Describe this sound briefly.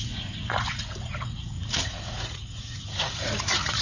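Metal-handled hoe chopping into a wet mud bank.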